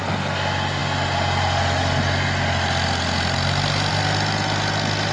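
Fiat 480 tractor's diesel engine running hard at high throttle, pulling a heavily loaded sugarcane trolley up a soft slope; steady, with a slight rise about three and a half seconds in.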